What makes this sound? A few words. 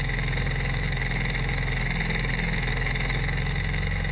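kart engine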